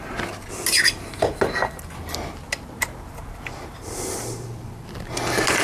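Hands handling an aluminium plate and small metal parts on a workbench: a few sharp clicks and taps about half a second in, then a soft brief brushing sound about three and a half seconds in.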